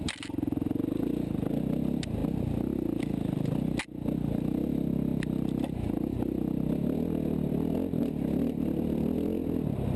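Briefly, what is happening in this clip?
KTM dirt bike engine running under constantly changing throttle on a trail ride, heard from a helmet camera.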